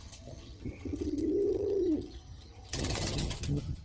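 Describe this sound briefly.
Domestic pigeons.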